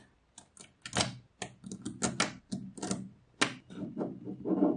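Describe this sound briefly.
Small neodymium magnet balls clicking and snapping together as fingers press them into rows, with rubbing and rolling of the balls against each other and the tabletop. The clicks come fast and irregular, with a few short pauses.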